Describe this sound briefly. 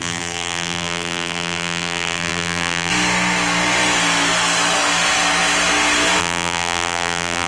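Pulling truck's engine revving hard at full throttle on a pull, running loud and steady with its pitch climbing gradually.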